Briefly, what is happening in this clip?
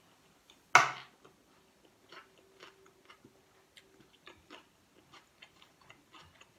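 A person chewing a mouthful of rice and pork bistek.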